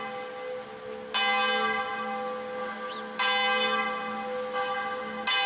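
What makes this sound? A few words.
church bell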